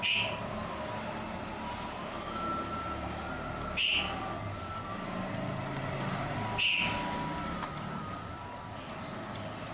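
Three short, sharp bird chirps, each a few seconds apart, over a faint steady background.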